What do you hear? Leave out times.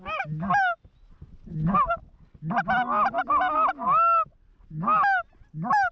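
Canada goose honks and clucks in a rapid series, each short call dropping in pitch.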